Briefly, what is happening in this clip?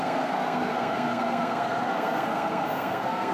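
São Paulo Metro Line 2 trains running through an underground station: a train moving off along the platform.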